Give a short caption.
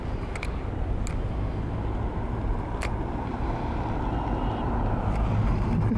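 Steady low rumbling background noise with a few faint, separate clicks.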